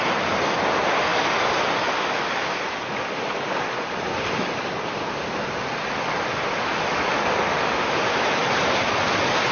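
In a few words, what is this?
ocean waves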